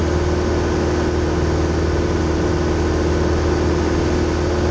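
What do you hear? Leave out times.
Grumman Tiger's four-cylinder Lycoming engine and propeller running steadily in flight, a constant drone heard inside the cabin.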